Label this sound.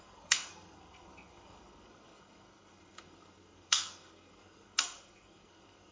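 light switch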